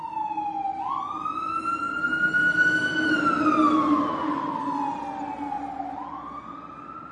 Fire Engine with Siren Passes
A siren can be heard in the distance and eventually, a big fire engine passes, siren blaring and engine roaring.
Hear all of my packs here.